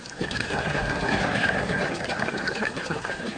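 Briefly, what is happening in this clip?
A scuba diver breathing through a regulator underwater: a hiss on each inhale.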